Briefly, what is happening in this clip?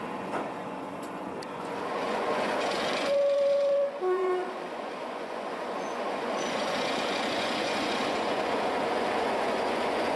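Passenger coaches rolling past on jointed track with a steady rumble and light clicking from the wheels.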